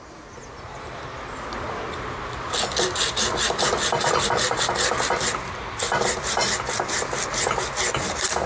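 A small hand pruning saw cutting through a bonsai branch: two runs of quick rasping strokes, several a second, with a short pause between them a little past the middle.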